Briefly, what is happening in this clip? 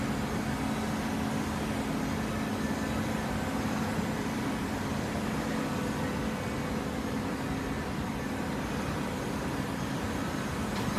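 Hydraulic horizontal baler and its feed line running: a steady industrial drone with a constant low hum.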